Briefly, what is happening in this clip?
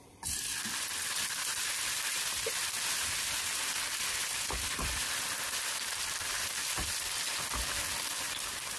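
Kimchi-and-seafood pancake batter sizzling in hot oil in a nonstick frying pan.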